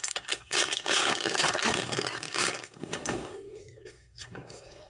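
Crinkling and tearing of a baseball card pack's wrapper being opened. It is loud for about two seconds, then dies down to faint rustling.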